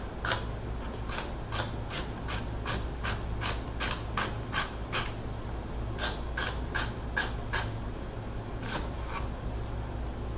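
Chef's knife chopping a celery stalk on a wooden chopping block: a steady run of crisp cuts, about three a second, with two short pauses partway through.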